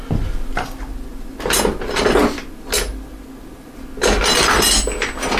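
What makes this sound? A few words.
handling noise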